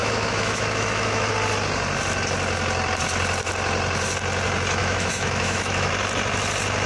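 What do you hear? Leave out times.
Small tractor's engine running steadily under load as it pulls a furrow plough through soil, its note shifting a little now and then.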